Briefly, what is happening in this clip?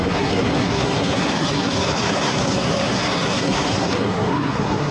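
Heavy diesel engines of a Vögele asphalt paver and the dump truck feeding it, running steadily.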